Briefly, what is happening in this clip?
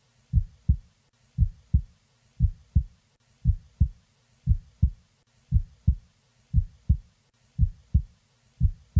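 Recorded human heart sounds.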